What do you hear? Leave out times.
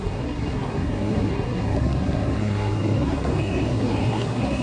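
Alexander Dennis Enviro200 single-decker bus driving past with cars, its diesel engine giving a steady low hum that swells as it passes.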